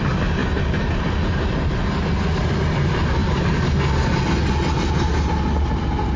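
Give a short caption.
Union Pacific coal train's hopper cars rolling past: a steady, loud rumble and clatter of steel wheels on rail.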